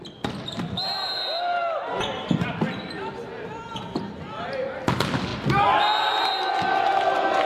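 Volleyball rally in a gym: sneakers squeaking on the hardwood court and a sharp ball strike about four and a half seconds in, followed by sustained shouting and cheering from players and crowd.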